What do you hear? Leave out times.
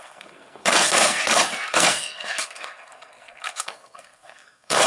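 Shotgun fired in three quick strings of shots with pauses between them. Steel targets ring with clear tones after some of the hits.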